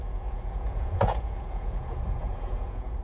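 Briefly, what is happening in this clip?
Steady low rumble inside a parked car's cabin, broken by a handful of sharp knocks and clicks.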